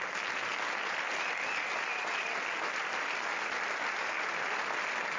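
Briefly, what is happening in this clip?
Audience applauding.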